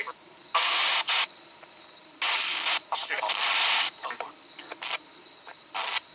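Handheld spirit box (ghost box) sweeping through radio frequencies: short bursts of static hiss chopped off abruptly, with brief fragments in between, taken by the ghost hunters as an answer. A cricket trills steadily underneath.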